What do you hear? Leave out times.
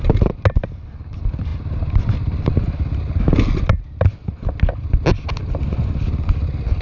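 Off-road motorcycle being ridden over rough ground: the engine runs as a steady low rumble under irregular knocks and clattering.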